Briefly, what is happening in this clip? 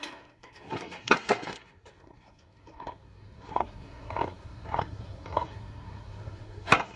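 Metal scrap parts clanking and knocking as they are handled and shifted in a pile.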